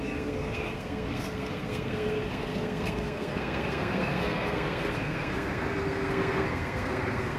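Engines of slow-moving vehicles, a truck and an escort van crawling along the street, giving a steady low rumble with a faint held whine. A single sharp click near the end.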